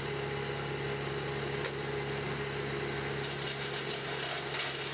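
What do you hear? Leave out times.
Wood chipper engine running steadily, with stretches of wood being crushed and splintered as branches are fed through.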